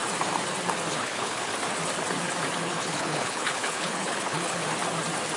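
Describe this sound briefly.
Recorded steady rain falling, an even patter with no breaks.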